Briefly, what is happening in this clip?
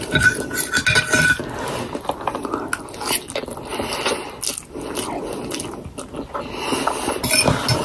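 A metal fork clinking and scraping on a ceramic plate as palabok rice noodles are wound up, with chewing in between.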